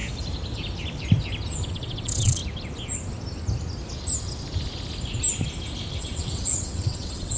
Palermo, Italia [hatoriyumi] - Uccelli e sterpaglie
Uccelli e sterpaglie